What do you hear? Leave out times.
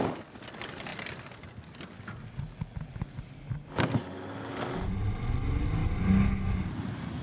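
Mercedes-Benz G 350 BlueTEC off-roader driving on a rough mountain track, with rushing tyre and wind noise that rises and falls.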